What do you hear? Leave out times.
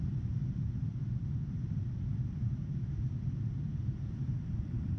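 Cabin noise inside a Boeing 787-9 in its climb after takeoff: a steady low rumble of the Rolls-Royce Trent 1000 engines and airflow, heard from a window seat beside the wing.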